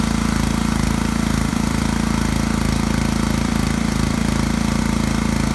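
Pressure washer's small gas engine running steadily just after starting, with the wand trigger held open so the pump runs without building pressure.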